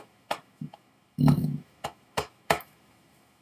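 A man's short burp about one and a half seconds in, set among several sharp clicks and taps.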